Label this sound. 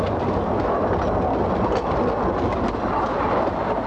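train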